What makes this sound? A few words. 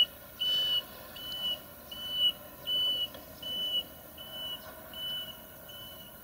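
backup beeper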